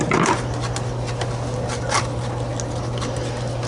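Palette knife mixing white and black acrylic paint in a palette tray: faint scattered taps and scrapes, with one brief louder clack about half a second in. A steady low electrical hum runs underneath.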